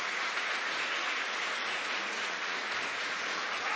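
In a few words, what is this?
audience applause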